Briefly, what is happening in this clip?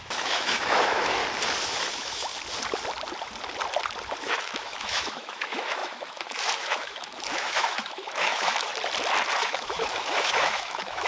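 Pond fish splashing and churning at the surface as they snatch floating feed pellets.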